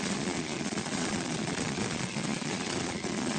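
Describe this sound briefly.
Aerial fireworks going off in a dense, continuous barrage: shell bursts and crackle so rapid that the bangs run together into one loud, unbroken rumble.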